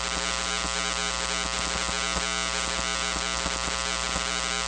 INTERFERENCE, LOST SIGNAL, STATIC 02
Static produced from pointing a vintage dynamic microphone to a laptop's AC adapter while plugged to the mains.
Microphone: AIWA DM-65
SESFX ID: 645319.
fuzz, noise, static